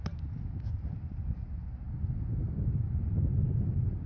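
Wind rumbling on the microphone, growing louder toward the end, with a single sharp click near the start.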